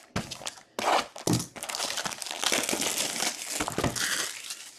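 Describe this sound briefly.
Plastic shrink-wrap on a Bowman baseball card box being torn and crinkled off by hand, with several sharp knocks as the box is handled.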